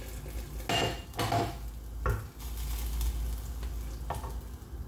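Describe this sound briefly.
Chicken broth pouring through a small metal mesh strainer into a stainless steel stockpot, a steady splashing trickle.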